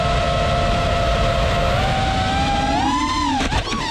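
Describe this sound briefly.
Multirotor drone's motors and propellers whining, the pitch sliding up and down continuously as the throttle changes.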